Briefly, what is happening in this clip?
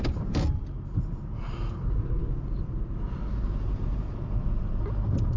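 Plow truck (2009 Ford F-250) engine running steadily.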